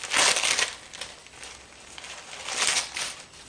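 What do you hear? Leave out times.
Crumpled paper rustling and crinkling in irregular bursts as a Holland Lop rabbit noses, bites and tugs at it.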